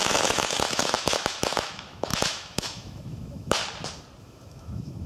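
Aftermath of a large cardboard-bodied firecracker's bang: the blast's reverberation fading out under a dense run of sharp clicks and cracks, which thin out to a few single cracks, the last one near the end.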